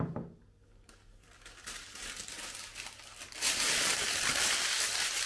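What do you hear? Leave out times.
Brown baking paper crinkling and crumpling as it is handled and pressed by hand into a glass baking dish, in many short irregular crackles.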